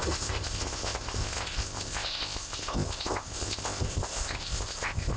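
Pork butt slices sizzling and crackling on a hot electric grill griddle, with kitchen scissors snipping through the meat.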